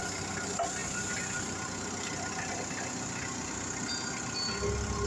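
TCM forklift running in operation: a steady mechanical hum with faint whining tones, one sharp click about half a second in, and a short low rumble near the end.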